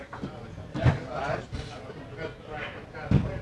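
Indistinct talk in a pool room, broken by two heavy thumps, one about half a second in and one near the end.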